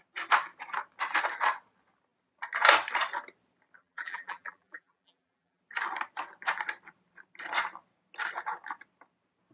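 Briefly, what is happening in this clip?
CAT Mini Mighty Machines plastic toy vehicles being rolled and set down on a plastic Matchbox folding construction playset: irregular bursts of plastic clattering and rattling.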